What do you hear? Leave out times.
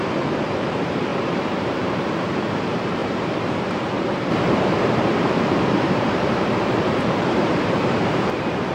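Ocean surf breaking and washing around rocks.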